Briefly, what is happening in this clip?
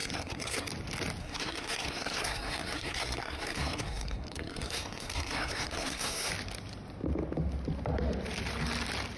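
Thin plastic courier mailer bag being torn open and handled, crinkling and crackling.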